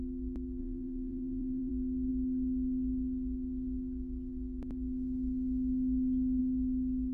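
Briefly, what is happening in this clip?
Crystal singing bowls ringing in two sustained, overlapping low tones, with fainter higher notes coming and going.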